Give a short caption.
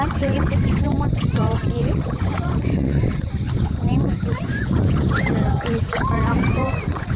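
A steady low rumble of wind buffeting the microphone over shallow sea water, with people's voices talking in the background throughout.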